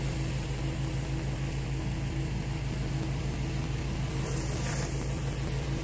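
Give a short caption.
Engine-driven pressure washer running steadily, with the hiss of high-pressure water spray on concrete.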